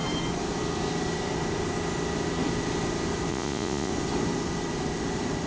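Steady hum and hiss of a stopped Keihan 3000 series electric train standing at the platform, its onboard equipment running, with a low tone that fades out near the end.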